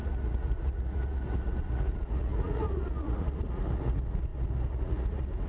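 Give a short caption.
Airbus A380 cockpit noise while the airliner rolls along the runway: a steady, loud low rumble.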